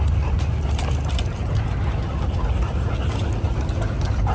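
Dogs' claws clicking on a wooden deck as a pack of dogs moves about, scattered light clicks over a steady low rumble.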